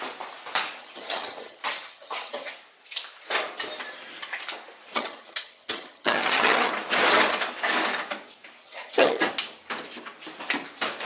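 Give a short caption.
Irregular clicks, taps and clatter of hand candy-making: strands of pulled white candy handled and snipped with scissors over a steel tray.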